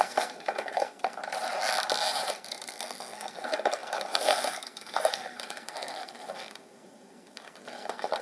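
Shiny BeanBoozled candy pouch crinkling and crackling as hands twist and pull at its sealed top, trying to get it open. Brief lull about seven seconds in.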